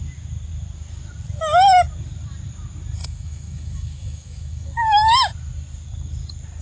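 Two tonal coo calls from a young macaque: a short rise-and-fall about two seconds in, then a longer call about five seconds in that rises at its end.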